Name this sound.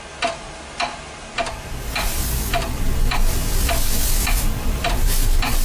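clock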